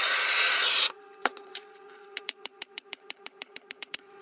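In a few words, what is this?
mallet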